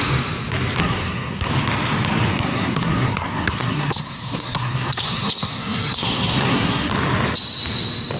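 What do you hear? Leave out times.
A basketball bouncing on a hardwood gym floor during dribbling and shooting drills: many short, sharp impacts at irregular intervals.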